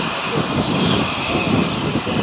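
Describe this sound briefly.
Twin turbofan jet engines of an F/A-18F Super Hornet running as the jet rolls along the runway: a steady, loud rumble that swells and eases.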